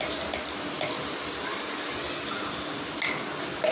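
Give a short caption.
Scattered light clinks and taps on a steel plate of mashed potato, over a low steady hiss.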